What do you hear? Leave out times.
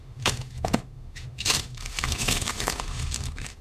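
Dry soap shavings crushed and rubbed between the fingers, giving dense, irregular crunching and crinkling with sharp crackles.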